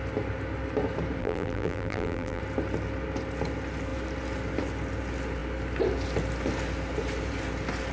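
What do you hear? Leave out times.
Grated bottle gourd halwa with cashews, almonds and raisins frying in a nonstick kadhai while a wooden spatula stirs it, with a steady sizzle and irregular scrapes and knocks of the spatula against the pan.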